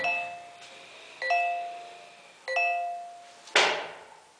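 Doorbell chiming three times, the same ringing note about every 1.3 seconds and fading after each press, then a sharp bang near the end.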